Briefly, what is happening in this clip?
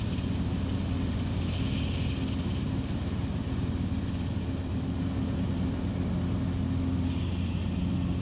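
Robinson R22 helicopter's piston engine and rotor running, heard from inside the cockpit as a steady low drone.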